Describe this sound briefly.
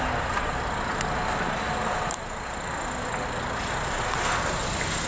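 Steady low rumble of outdoor road traffic.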